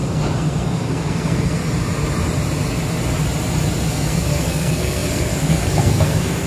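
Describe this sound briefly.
A steady low rumble and hum with no distinct events.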